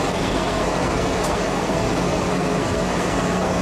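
Inside a moving tram: steady running noise with a constant low hum, and a brief faint tick about one and a half seconds in.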